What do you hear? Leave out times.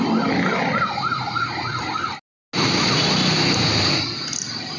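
Cordless drill/driver running, driving screws into corrugated metal roofing.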